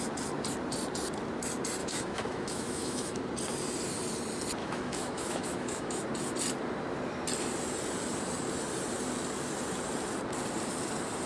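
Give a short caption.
Aerosol can of penetrating oil spraying at close range onto rusted, seized lathe parts. It hisses in repeated short bursts with brief pauses.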